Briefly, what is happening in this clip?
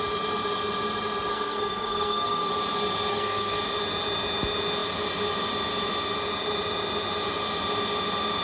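Metal lathe running at steady speed, turning a steel osteotome handle, with a constant machine whine of several held tones over a steady mechanical hum.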